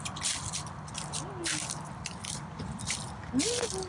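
Footsteps crunching through dry leaf litter: a string of irregular, sharp crackles.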